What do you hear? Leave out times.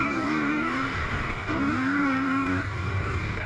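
Motocross bike engine heard from on board at race speed, its pitch rising and falling over and over as the rider works the throttle and gears around the track. A few short knocks cut through it.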